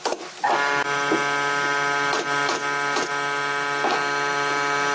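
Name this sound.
motor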